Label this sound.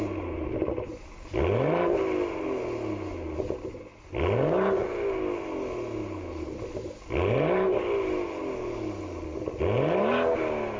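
car exhaust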